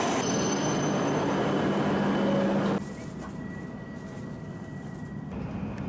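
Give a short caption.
An E7 series Shinkansen pulling into an underground platform.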